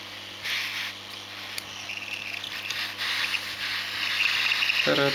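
Hot air gun blowing a steady hiss over a phone's circuit board, with a low hum under it, as the board is heated to about 300 degrees to melt the buried solder of the SIM card reader's pins.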